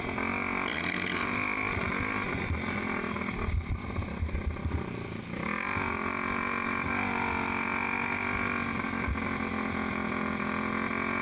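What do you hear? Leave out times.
Racing quad's engine heard from the rider's helmet, revving up and down as it accelerates and backs off around the track.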